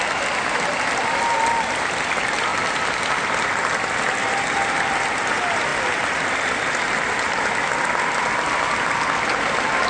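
Large arena audience applauding steadily, with a few voices calling out above the clapping; the applause swells slightly near the end.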